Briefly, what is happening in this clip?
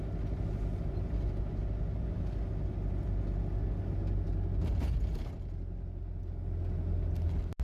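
Engine and road noise heard from inside a moving vehicle's cab: a steady low drone.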